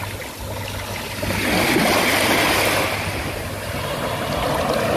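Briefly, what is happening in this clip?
Small ocean waves lapping onto a sandy shore.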